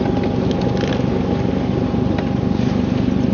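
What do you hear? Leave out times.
An engine droning steadily.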